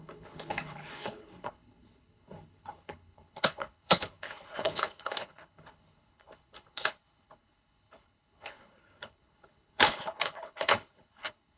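Pocketknife cutting around the edges of a cardboard action-figure box, irregular sharp clicks and scratches of the blade and the handled packaging, busiest about three to five seconds in and again around nine to ten seconds in.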